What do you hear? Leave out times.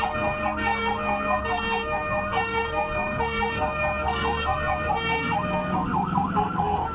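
Ambulance siren heard from inside the ambulance's cab.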